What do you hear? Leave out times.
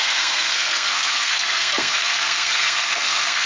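Marinated chicken pieces sizzling steadily in hot oil in a frying pan while a spatula stirs them through.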